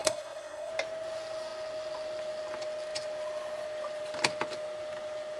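A few light clicks and taps as hands handle a model locomotive chassis and its wiring, over a steady faint hum.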